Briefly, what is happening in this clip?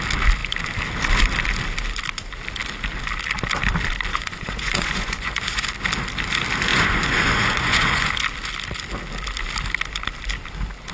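Skis hissing through powder snow on a run through trees.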